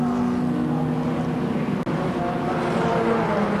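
Historic racing cars running hard at speed, a Mercedes-Benz 300 SLS leading an Austin-Healey 100S: steady engine notes, with a brief break in the sound about halfway through and engine pitch edging up after it.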